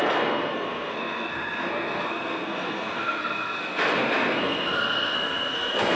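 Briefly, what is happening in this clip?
R160A subway train pulling into an underground station, growing louder as it nears.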